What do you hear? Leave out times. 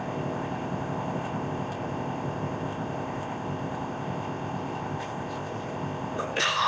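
Steady drone of a semi-truck's diesel engine and tyre noise heard from inside the cab while cruising at town speed, with a few faint steady tones running through it.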